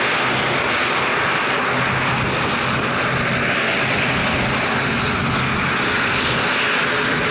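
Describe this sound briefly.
ATR 42-600 twin turboprop, its Pratt & Whitney PW127 engines and propellers running steadily at taxi power as it taxis and turns on the runway: a continuous propeller hum with an engine whine.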